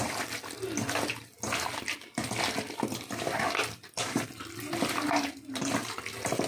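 Raw chicken pieces being mixed by hand with turmeric powder in a stainless steel bowl: irregular wet squelching and slapping of the meat, with a few brief pauses.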